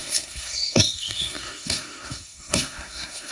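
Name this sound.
leaf litter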